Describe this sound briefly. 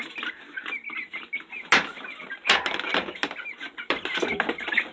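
A large flock of chickens clucking and chattering together, with repeated louder bursts of rustling and a couple of sharp clicks.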